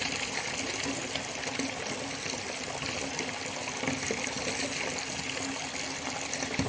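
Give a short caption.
Water pouring in a steady, unbroken stream, splashing and gushing without let-up.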